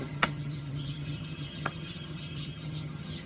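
Rapid, repeated high-pitched chirping, several chirps a second, over a low steady hum, with two sharp clicks about half a second and one and a half seconds in.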